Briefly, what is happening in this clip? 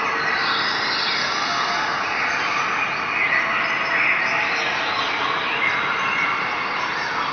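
Steady ambient noise, like a background soundscape.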